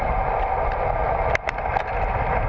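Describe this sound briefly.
Steady loud rush of wind and tyre noise from a bicycle rolling along asphalt, picked up by a handlebar-mounted GoPro Hero 3, with scattered brief clicks and knocks.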